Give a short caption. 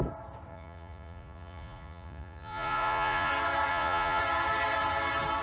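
Diesel freight locomotive's horn sounding the grade-crossing signal: two long blasts, a short one.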